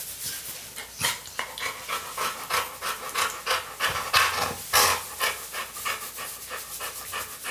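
Black Labrador retriever panting with its mouth open while being petted, in quick, even breaths of about three a second.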